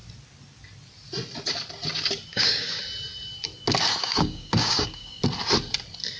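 Rustling, then several sharp knocks in quick succession between about four and six seconds in.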